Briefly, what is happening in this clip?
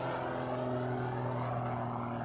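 Pitts Special aerobatic biplane's piston engine and propeller running overhead.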